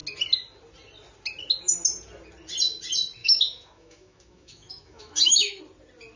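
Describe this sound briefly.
European goldfinch calling.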